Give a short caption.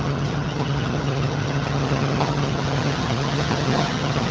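Steady engine drone and road noise inside a moving vehicle's cab, with storm wind blowing.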